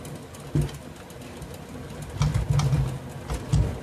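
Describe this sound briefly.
Thick squash purée being stirred in a metal pan with a wire utensil: faint, irregular soft thuds and a few sharper clicks as the utensil moves through the purée and touches the pan.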